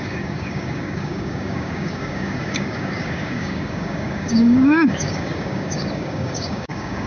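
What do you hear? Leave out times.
Small birds chirping in quick runs of short high notes over steady outdoor background noise.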